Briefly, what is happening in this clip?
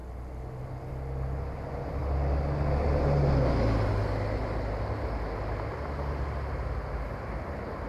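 Road traffic passing along a street: motor vehicles, among them a city bus, drive by with a steady low engine and tyre sound.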